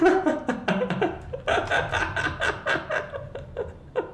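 A man laughing: a run of short chuckles that die away near the end.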